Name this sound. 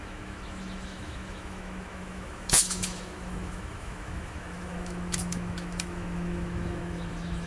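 air rifle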